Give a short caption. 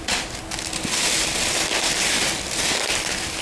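Plastic snack packaging crinkling and rustling as it is handled.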